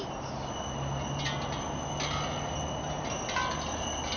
Santo Ildefonso, Portugal - Texturas Sonoras, Avenida dos Aliados
Sounds of the installation "Texturas Sonoras" by Isabel Barbas in Avenida dos Aliados, Porto.
Zoom H4n
Carlo Patrão